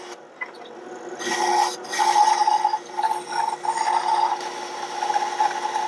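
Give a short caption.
Ryobi BS904G 9-inch band saw running.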